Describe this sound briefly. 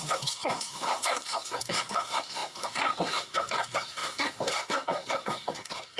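Wooden spatula scraping and knocking against a wok while stirring crumbled salted egg frying in oil, with a light sizzle.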